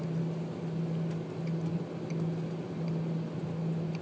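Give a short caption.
Steady cabin drone inside an Airbus A340 taxiing, its four engines running at taxi power. A constant low hum with a slight regular waver sits over an even rumble.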